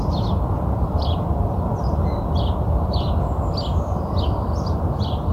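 A small bird chirping: short, high chirps repeated every second or less, over a steady low background rumble.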